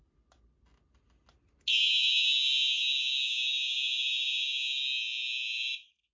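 Fire alarm horns sounding one steady continuous tone as a smoke detector under test trips the panel into alarm. The horns come on suddenly about two seconds in, after faint handling noise at the detector, and cut off abruptly near the end.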